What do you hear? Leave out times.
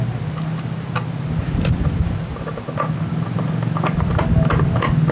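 Light plastic clicks and taps as a switch-socket faceplate is pressed onto its plastic back box and handled.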